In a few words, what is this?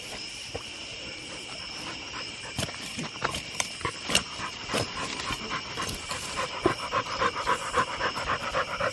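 dog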